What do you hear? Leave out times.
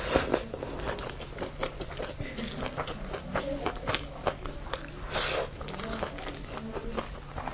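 Close-miked eating sounds: a person biting and chewing food with crunchy bites, amid many small wet clicks of chewing and mouth sounds.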